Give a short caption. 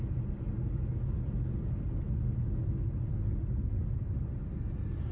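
Steady low road rumble of a car driving on a two-lane country road, tyre and engine noise heard from inside the car.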